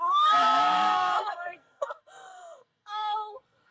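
A girl's loud, drawn-out cry of disgust lasting about a second and a half, followed by two shorter vocal sounds, in reaction to the smell of beef and gravy baby food.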